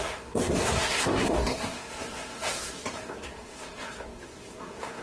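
Packaging being handled: crinkling and rustling, with a few knocks in the first two seconds, then fainter rustling.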